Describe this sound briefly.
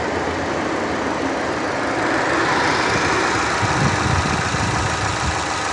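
Electric radiator cooling fan running with the Ecotec engine idling.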